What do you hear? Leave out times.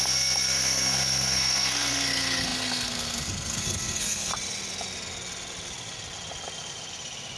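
Align T-REX 600 RC helicopter sitting on the grass with its rotor turning.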